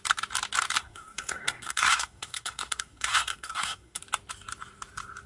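A 2x2 twisty puzzle carrying cast white resin knight pieces being turned by hand: irregular plastic clicks and short scrapes as the layers twist and the pieces knock together.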